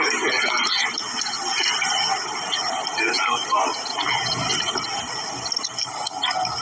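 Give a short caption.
Indistinct talking, with no words clear enough to make out.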